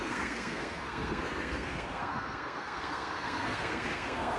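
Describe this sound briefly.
Road traffic passing close by.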